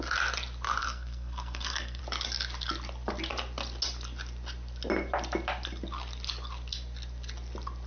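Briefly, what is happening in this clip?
Two people chewing and crunching crispy pata, deep-fried pork knuckle with crackling skin: irregular crisp crunches and bites, with a steady low hum underneath.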